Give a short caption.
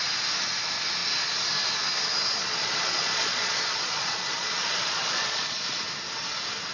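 Boeing 787-8 Dreamliner's jet engines on final approach with gear down.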